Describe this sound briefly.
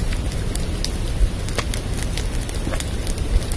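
Wood campfire crackling faintly, with irregular sharp pops scattered through and a few louder snaps.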